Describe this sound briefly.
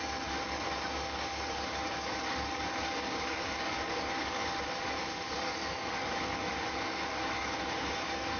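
C12 steam tank locomotive standing at rest, steam hissing steadily with a steady tone beneath it.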